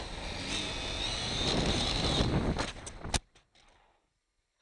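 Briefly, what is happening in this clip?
HPI E-Firestorm Flux electric RC truck driving hard, heard from a camera on board: the brushless motor whines, rising and falling in pitch with the throttle, over road noise.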